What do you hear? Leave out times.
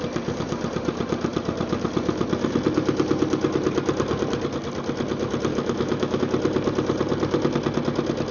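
Janome Skyline S9 sewing machine free-motion stitching: a rapid, even needle clatter over its motor hum, speeding up and slowing in turn as the quilt is moved under the foot.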